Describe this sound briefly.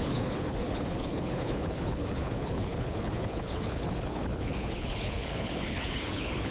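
Rental go-kart engine running steadily at racing speed, heard up close from the kart itself, with the noise of the other karts around it.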